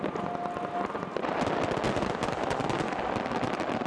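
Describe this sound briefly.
Massed fireworks display: a dense, unbroken barrage of shells bursting with crackling and banging.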